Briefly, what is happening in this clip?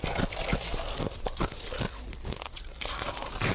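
Crushed ice being bitten and chewed, a fast, uneven run of crisp crunches and crackles, picked up close by a clip-on microphone. Gloved fingers digging through loose ice in the freezer add a crinkling rustle.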